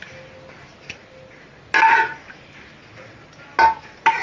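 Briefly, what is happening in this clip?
A spoon clinking against a bowl as syrup is scooped out and spooned over a baked basbousa in its pan.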